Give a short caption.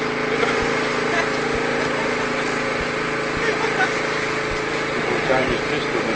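A steady mechanical drone with a constant hum runs underneath.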